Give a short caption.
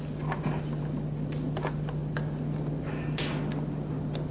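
Irregular sharp metallic clicks and taps of pliers working a split horseshoe clip onto a steel roller chain's connecting link, with the chain links knocking as they are handled.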